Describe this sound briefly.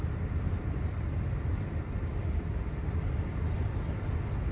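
A moving car heard from inside its cabin: a steady low rumble of road and running noise.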